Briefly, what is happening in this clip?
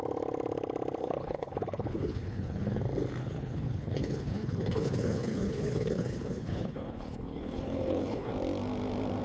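Dirt bike engines revving hard in rising and falling surges as the bikes are ridden through deep mud.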